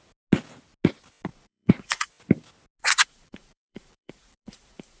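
Stylus tip tapping and clicking on a tablet's glass screen while handwriting numbers: faint, irregular taps, clearer in the first three seconds and fainter after.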